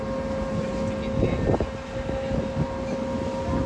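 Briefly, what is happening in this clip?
Car ferry's engines droning with steady hum tones, over a rush of wind and water.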